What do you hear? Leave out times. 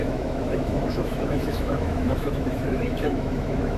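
Inside a moving London double-decker bus: the engine and road noise make a steady low rumble.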